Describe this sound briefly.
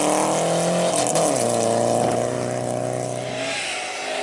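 Rally cars at full throttle on a loose gravel stage, one after another. The engines rev up and drop back repeatedly through the gear changes, over a steady hiss of tyres on gravel.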